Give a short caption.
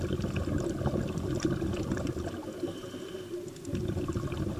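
Scuba diver's regulator breathing heard underwater.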